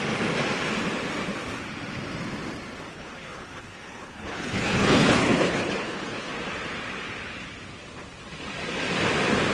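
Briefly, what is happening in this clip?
Small sea waves breaking and washing up a pebble beach.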